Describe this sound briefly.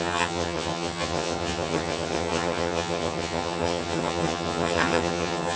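Miniature narrow-gauge steam locomotive running along the track, heard from its cab: a steady hiss of steam and running noise, with a sharp click from the wheels on the rails now and then.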